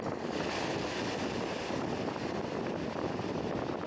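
Strong wind rushing and buffeting against the microphone, a dense noise that rises and falls in gusts.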